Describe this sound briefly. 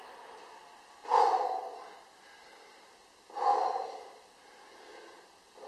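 A man breathing hard to catch his breath after heavy exercise.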